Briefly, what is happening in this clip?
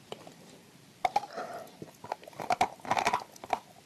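Close-up chewing and crunching of blue Uzbek clay mixed with cream, eaten by the spoonful: wet mouth sounds with many small, irregular crunches.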